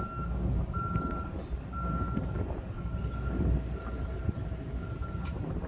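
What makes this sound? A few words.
reversing alarm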